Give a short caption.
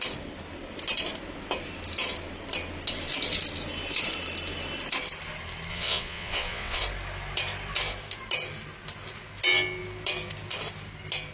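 Two dried red chillies frying in a little hot oil in an iron wok: a steady sizzle, with many sharp, irregular clicks and taps as a metal spatula turns them against the pan. This is the chilli tempering, fried until dark to release its aroma.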